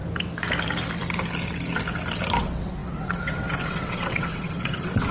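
Salt water poured from a jug into the small compartments of a plastic box, faint, with scattered drips and small splashes.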